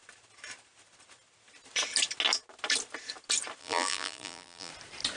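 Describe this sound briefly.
Simpson Chubby 2 Best Badger shaving brush scrubbing shaving cream into a lather on the face.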